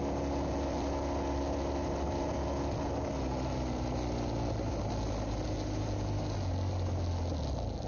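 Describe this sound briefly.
BMW R1200GS motorcycle's boxer twin engine running under way, over a steady hiss of wind and tyres on gravel.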